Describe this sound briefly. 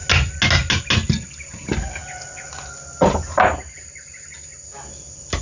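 Hammer driving nails into wood, in irregular runs of sharp strikes with pauses between. A steady high insect drone runs underneath.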